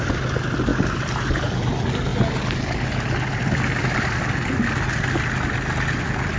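A boat engine idling steadily, a constant low hum, with water lapping.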